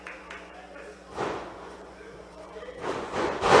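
Wrestlers thudding onto the ring canvas: a softer impact about one and a half seconds in, and a louder, longer rush near the end as an arm drag takes one wrestler down.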